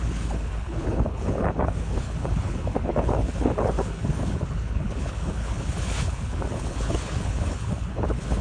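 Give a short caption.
Wind buffeting the microphone over the rush and splash of a sailboat's bow wave as the heeled hull drives through choppy water. The sound comes as irregular surges of sloshing and hiss over a constant low rumble.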